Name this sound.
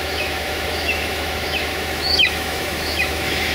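bird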